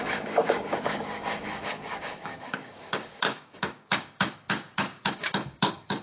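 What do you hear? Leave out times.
Hand saw cutting through wood.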